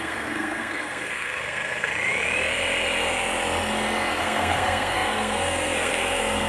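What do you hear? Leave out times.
Flex 3401 forced-rotation dual-action polisher running on a white foam pad against car paint. It runs steadily at its lowest speed setting to spread the finishing glaze.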